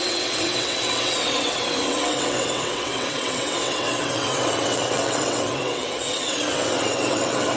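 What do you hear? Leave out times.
Table-mounted high-speed power tool cutting along a wooden door-frame board as it is fed across the table: a high motor whine that sags and wavers in pitch again and again under the load of the cut.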